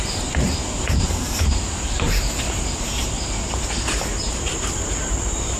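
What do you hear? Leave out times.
Mangrove ambience: insects keep up a steady high drone.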